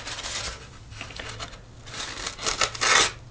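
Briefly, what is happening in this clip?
Dried paper being torn and peeled off a polystyrene foam duct panel in a series of short rips.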